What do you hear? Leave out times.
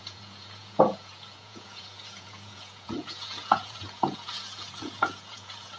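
Wooden spatula stirring and scraping onions and ginger-garlic paste in a nonstick frying pan.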